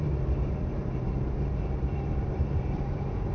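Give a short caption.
Steady low rumble of a car driving at road speed, heard from inside the cabin: engine and road noise.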